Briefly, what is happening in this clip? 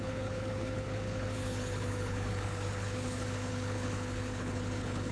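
Case backhoe's engine running steadily while the backhoe arm digs, swings and dumps dirt; its pitch shifts slightly a few times as the load changes.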